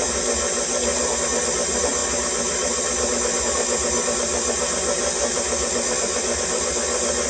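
KitchenAid stand mixer running steadily with its paddle attachment beating butter and sugar: an even motor hum and whir.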